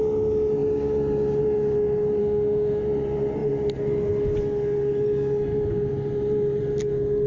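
Boat's outboard motor running steadily at speed, a constant unbroken drone.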